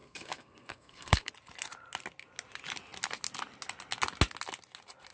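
Crinkling and rustling of a toy craft kit's clear plastic packaging and card backing being handled, with two sharp clicks, about a second in and again about three seconds later.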